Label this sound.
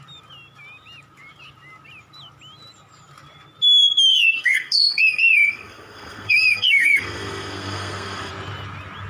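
magpie-robin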